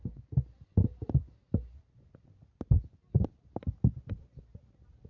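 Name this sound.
microphone noise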